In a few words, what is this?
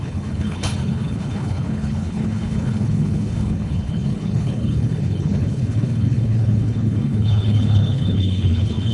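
motor vehicle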